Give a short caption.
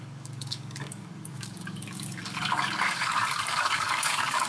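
Egg frying in oil in a pan.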